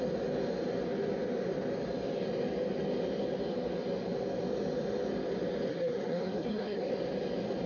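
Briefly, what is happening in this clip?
A forge running with a steady, unchanging rushing noise, heavy in the low-middle range, while a knife blade is heated to non-magnetic ahead of an oil quench.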